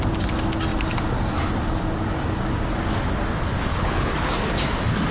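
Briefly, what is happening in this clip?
Strong wind and rough, whitecapped sea at a ship's open stern doorway, with the wind buffeting the microphone.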